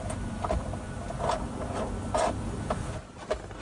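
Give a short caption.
Hands handling the plastic accessory-socket housing and wiring in a truck dash: rustling and scraping with a few sharp clicks.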